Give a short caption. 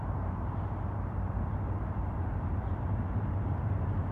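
BNSF diesel locomotives hauling a loaded coal train, their engines running with a steady low drone that slowly grows louder as the train approaches.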